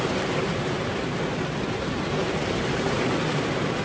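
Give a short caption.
Heavy rain pouring steadily onto a veranda roof, an even, unbroken rush.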